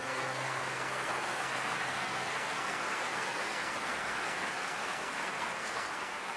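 Steady, even rushing hiss without any tone, fading out over the last second or so.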